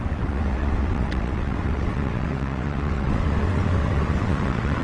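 Steady city street traffic noise: a low rumble of passing vehicles.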